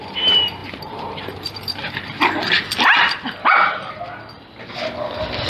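Two small-to-medium dogs play-fighting, with a few short, sharp barks; the loudest come about three seconds in and again just after.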